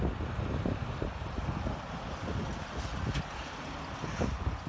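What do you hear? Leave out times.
Diesel tractor-trailer hauling a tanker passing close by on the road, its engine and tyres making a steady low rumble.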